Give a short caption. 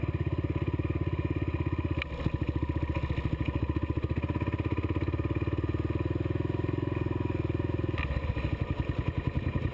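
Kawasaki KLR dual-sport motorcycle's single-cylinder four-stroke engine running under way, heard from the bike.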